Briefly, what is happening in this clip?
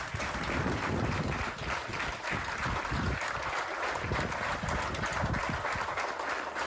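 Large audience clapping steadily throughout.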